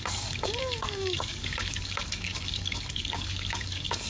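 Wooden pestle pounding chillies in a mortar: sharp, uneven knocks, about two a second.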